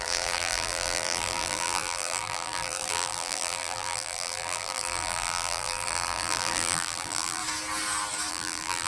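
Philips BodyGroom 7000 electric body groomer running with a steady buzz as it shaves armpit hair.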